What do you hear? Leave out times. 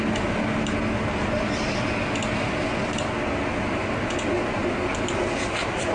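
Computer mouse clicking: about a dozen faint, irregularly spaced clicks over a steady hiss.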